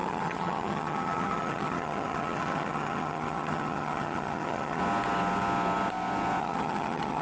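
Steady hum and hiss with several fixed tones, broken by a few faint clicks.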